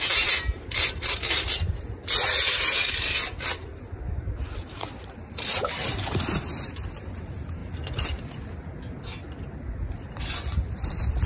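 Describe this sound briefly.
Dry leaves, twigs and brush crunching and rustling underfoot and under hand, with scraping and rubbing as a trap set is handled at the water's edge.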